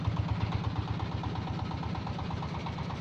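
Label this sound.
diesel engine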